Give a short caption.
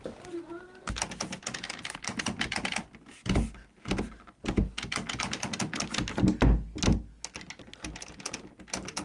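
A door and its metal lever handle being handled: a rapid clatter of clicks, knocks and thuds.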